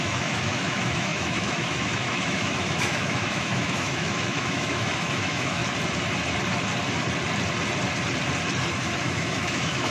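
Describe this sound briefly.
Steady hiss and rumble of a wok of chicken in spiced sauce simmering over a gas stove burner.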